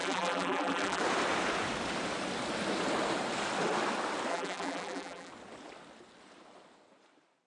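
Ocean surf sound: a wash of waves that swells about half a second in, then fades out to silence near the end.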